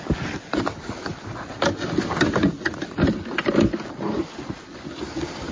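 Gloved hands working at a marten box trap on a tree: rustling of clothing and scattered knocks and clicks, the sharpest one about three and a half seconds in.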